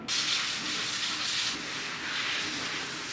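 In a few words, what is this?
band saw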